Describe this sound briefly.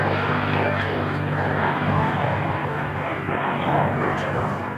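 Aircraft engines passing overhead in formation: the Eurofighter Typhoon's Eurojet turbofans and the Spitfire's Rolls-Royce Merlin piston engine with its propeller.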